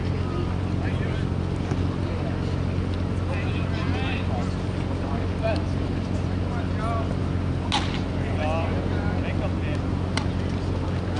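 Open-air ballpark ambience: a steady low hum under faint, distant voices. About seven and a half seconds in, a single sharp pop fits a pitched baseball smacking into the catcher's leather mitt. A second, fainter click follows a couple of seconds later.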